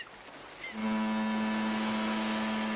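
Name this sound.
ship horn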